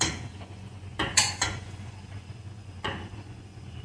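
Steel spoon clinking and scraping against a steel pot and plate while biryani rice is scooped out: a few sharp clinks, the loudest cluster about one and a half seconds in.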